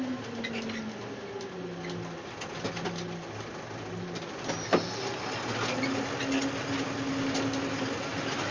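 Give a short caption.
Tractor engine running while it tows a tine stubble cultivator.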